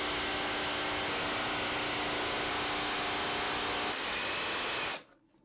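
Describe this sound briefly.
Jigsaw cutting a curved opening through a wooden board, in two loud runs.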